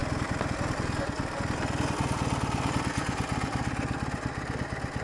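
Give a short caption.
Ural sidecar motorcycle's air-cooled flat-twin engine running steadily under way, a rapid, even beat of firing pulses.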